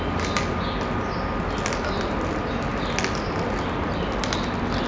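Steady outdoor street background noise with a faint steady tone, broken by several scattered sharp clicks or taps at irregular intervals.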